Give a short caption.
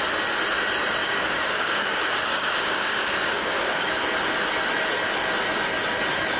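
Handheld hair dryer blowing steadily as it dries wet hair: a constant rush of air and motor noise.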